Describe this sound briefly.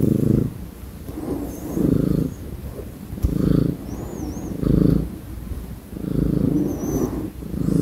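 Eight-month-old Minuet (Napoleon) kitten purring faintly while being stroked.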